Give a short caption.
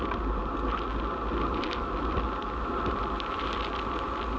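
Steady rushing of air and tyre noise as a bicycle rolls along a tarmac road, with wind buffeting the camera's microphone.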